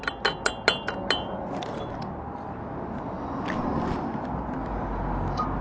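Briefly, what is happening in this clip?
Pliers clinking on the steel split pin and propeller nut of a British Seagull outboard as one leg of the pin is bent over.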